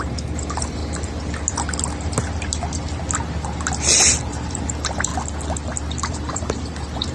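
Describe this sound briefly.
Small birdbath fountain running, water splashing and trickling steadily over rocks, with a low steady hum underneath.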